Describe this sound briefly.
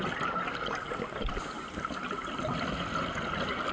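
Scuba regulator breathing heard underwater.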